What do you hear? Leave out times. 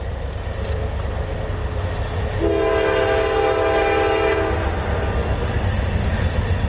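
Norfolk Southern diesel locomotive approaching with its engine rumble growing louder, sounding its multi-tone air horn in the grade-crossing pattern: two long blasts, a short one and a long one.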